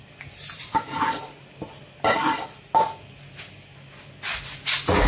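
Wooden spoon scraping and knocking against a frying pan as thick meat sauce is scraped out onto pasta in a glass baking dish, with three sharp knocks. Near the end comes the loudest sound, a heavy thump with a short clatter.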